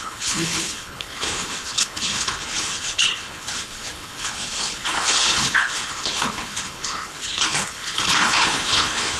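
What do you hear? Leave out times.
Fabric travel bag being handled.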